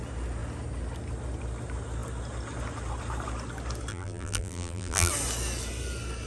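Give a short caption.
Baitcasting reel during a cast: a click.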